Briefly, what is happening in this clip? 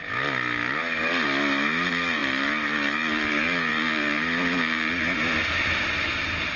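Suzuki 450 motocross bike's four-stroke single-cylinder engine revving up and down as it is ridden hard on a dirt track.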